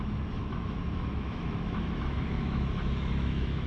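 Steady low rumble of city background noise, like distant traffic, swelling slightly near the end, with a few faint footstep taps.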